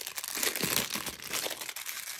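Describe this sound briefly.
Small plastic parts bag crinkling and rustling as it is handled and opened.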